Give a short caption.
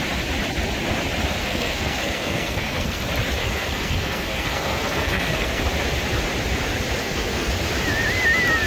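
Steady wash of ocean surf on a beach, with wind rumbling on the microphone.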